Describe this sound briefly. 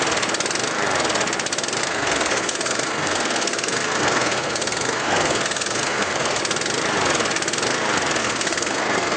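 Petrol lawnmower engine fuelled with 25% nitro fuel and engine oil in the tank, cold-started with a few short tugs of the pull cord.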